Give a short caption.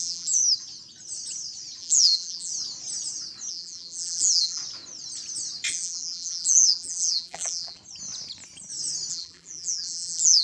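Many white-eyes (pleci) chirping together: dense, high, downward-sliding chirps without a pause, mixed with a female white-eye's calls.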